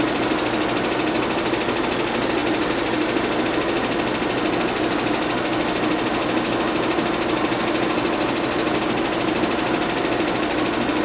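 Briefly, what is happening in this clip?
Bell & Howell 122 LR 8mm film projector running steadily, its motor and film mechanism giving an even mechanical drone with one strong low tone.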